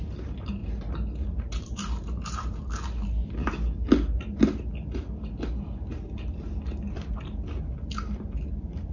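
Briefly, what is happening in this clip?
A person chewing and crunching mouthfuls of fast-food fries, with many small crackles and mouth clicks and a few louder crunches scattered through.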